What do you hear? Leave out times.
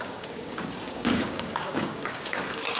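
Table tennis doubles rally: a ping-pong ball clicking off bats and the table in quick exchanges, with a few short rushing bursts of noise between the strokes.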